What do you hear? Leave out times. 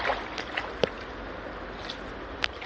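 Someone wading through shallow brook water in waders: irregular sloshes and splashes over a steady rush of water.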